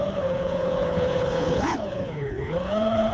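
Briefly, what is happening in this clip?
Brushless motors and props of a 5-inch FPV quadcopter (XING X2207 motors on a 5S battery) whining, the pitch rising and falling sharply again and again with throttle punches and dives.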